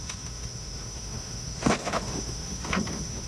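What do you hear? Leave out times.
Crickets singing in a steady, unbroken high-pitched chorus, with a few scattered knocks and thumps.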